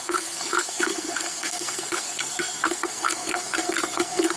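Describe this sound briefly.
Chopped vegetables sizzling in hot oil in a pot over a wood fire.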